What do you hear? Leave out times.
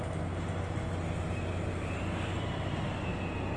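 Diesel engine of a rail motor car running steadily with a low hum as it pushes a rail-laden flat wagon at walking pace.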